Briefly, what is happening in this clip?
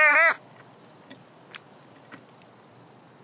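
Raven calling.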